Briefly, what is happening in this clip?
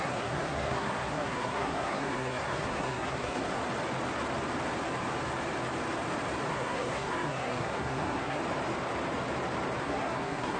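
Steady cockpit noise of a U.S. Air Force RC-135 four-engine jet in flight.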